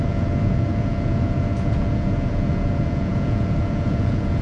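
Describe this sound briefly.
Steady cabin noise inside a Boeing 787-9 in flight: an even low rumble of engines and rushing air, with a few faint, steady whining tones above it.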